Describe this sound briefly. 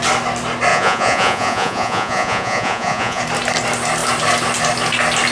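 Female mallard duck paddling in bathtub water and dabbling at grain in a wet hand, with continual small splashes and bill pecks over a steady low hum, and a dog panting.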